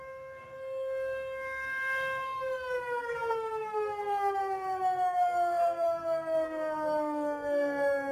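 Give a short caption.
Outdoor tornado siren sounding during a test. It holds a steady tone.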